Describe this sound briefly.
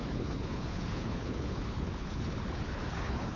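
Wind rushing over a camera on the outside of a moving vehicle at highway speed, a loud steady roar of wind and road noise.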